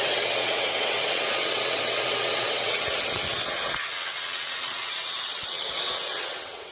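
Handheld circular saw cutting through a wooden board, the blade running at speed. The cut gets louder about two and a half seconds in, and the sound fades out near the end.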